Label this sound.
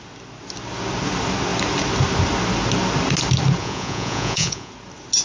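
phone housing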